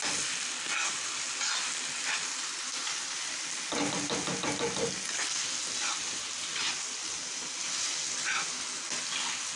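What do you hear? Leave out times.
Sabudana khichdi (tapioca pearls with tomato and onion) frying gently in a kadai over medium flame, with a steady low sizzle, while a metal spoon stirs it slowly.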